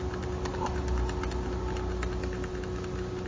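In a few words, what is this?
computer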